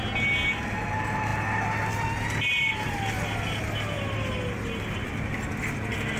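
A siren slowly rising and then falling in pitch once, with two short horn toots, about half a second in and about two and a half seconds in, over a steady low engine hum.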